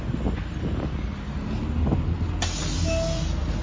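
City bus idling at a stop with a steady low diesel rumble. About two and a half seconds in, a loud hiss of compressed air from the bus's air system lasts about a second, with a short beep inside it.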